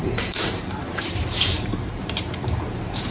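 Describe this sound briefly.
Light clicks, taps and rustles of plastic laptop screen parts being handled by hand, as a replacement panel is fitted into the display lid and bezel.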